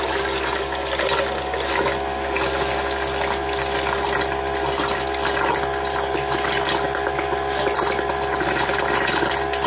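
Small electric water pump humming steadily while water runs from a faucet-mounted filter into a plastic jar.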